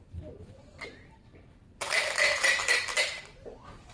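Dice rattling inside a plastic dice cup, shaken hard in about four quick strokes a second for a second and a half. Near the end they are tipped out with a single clatter into a cardboard box lid.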